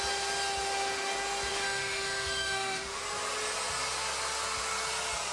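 Handheld electric power tool cutting a shallow groove for the lamp cord into a burl aspen lamp base, running steadily at high speed with a constant whine over the cutting hiss; its pitch shifts slightly about three seconds in.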